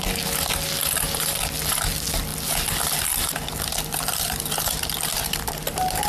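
A wire balloon whisk working flour into thick madeleine batter in a glass bowl: quick, irregular clicks and scrapes of the wires against the glass, mixed with the wet noise of the batter.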